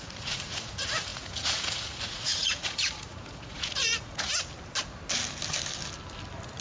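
Bare feet crunching through dry fallen leaves, with a few short, wavering animal calls about halfway through.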